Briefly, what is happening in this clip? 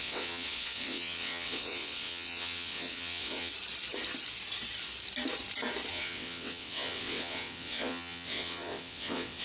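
Hot oil sizzling in an aluminium pot.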